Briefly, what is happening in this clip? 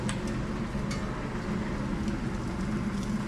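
Breakfast food frying and sizzling on a hot restaurant cooktop, with occasional clicks and scrapes of a utensil, over a steady low hum.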